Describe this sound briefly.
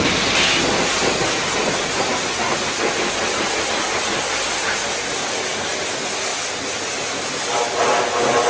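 High-pressure washer jet spraying water against a truck's cab roof and exhaust stack.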